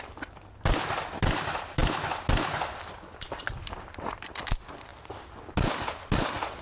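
Semi-automatic pistol shots in rapid fire: four shots about half a second apart, a pause of about three seconds, then another string of shots near the end.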